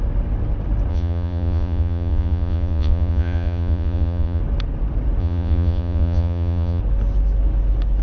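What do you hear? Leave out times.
Steady low rumble of a van driving, its engine and road noise heard from inside the cabin.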